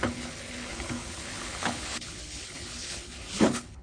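Granular cat litter pouring from a bag into a plastic litter box: a steady hiss with a few faint ticks of grains, cutting off near the end.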